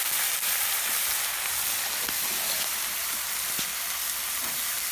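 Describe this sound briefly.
Onion-and-spice masala sizzling steadily in hot oil in a steel kadai, as it fries with freshly added salt and turmeric.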